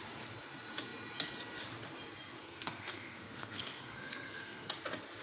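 Metal spoon stirring water in a plastic bowl, with a few light clicks as the spoon knocks against the bowl.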